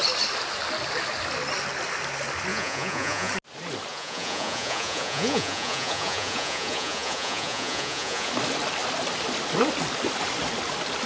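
Shallow stream running over stones: a steady rush of flowing water with faint gurgles. It breaks off abruptly for a moment about three and a half seconds in, then resumes.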